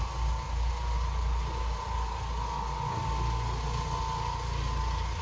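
Oreck Orbiter orbital floor machine running, its motor humming steadily as it scrubs carpet.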